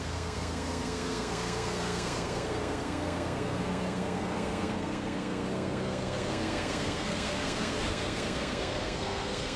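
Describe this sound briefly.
Twin Suzuki outboard motors running steadily at speed, their engine drone over a continuous rush of wake water and wind as the boat planes.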